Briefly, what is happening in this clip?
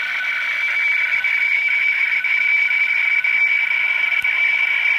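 Shortwave radiofax (WEFAX) transmission from Kyodo News playing through a Sony CRF-V21 world band receiver's speaker as it prints the page.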